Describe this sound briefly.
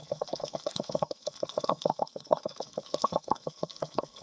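Water heard underwater: faint muffled sloshing with a rapid, irregular crackle of small clicks.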